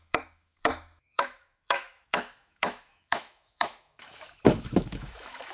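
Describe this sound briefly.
Wood being chopped: a quick run of strokes.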